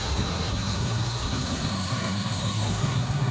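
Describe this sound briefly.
Freeway traffic passing below: steady tyre noise and car engines.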